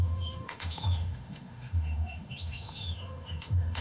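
Hard plastic PVC valve parts clicking and scraping as they are pressed together by hand around a stiff spring, with a few sharp clicks and two short rasps. Small birds chirp in the background.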